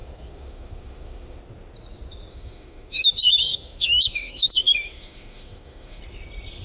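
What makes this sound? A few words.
bird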